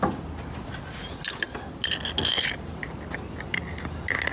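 Carbide burrs clinking and scraping against a glass mason jar as they are handled: a few scattered clicks, a short scrape about two seconds in, then a quick run of clinks near the end.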